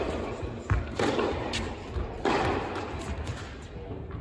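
Tennis rally on an indoor hard court: rackets hitting the ball and the ball bouncing, sharp pops a little over a second apart, each ringing on in the big hall.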